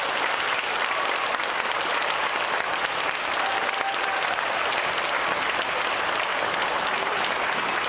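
Audience applause: a large crowd of children and adults clapping steadily in a gymnasium.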